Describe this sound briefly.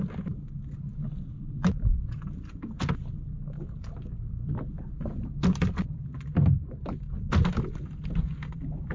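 Sharp knocks and thumps on a small open fishing boat, about half a dozen spread through, over a low steady rumble of the boat on the water.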